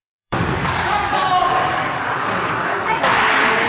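Ice hockey game heard in an ice arena: voices calling and shouting over a steady wash of rink noise. The sound cuts out completely for a moment just after the start, and the noise grows louder about three seconds in.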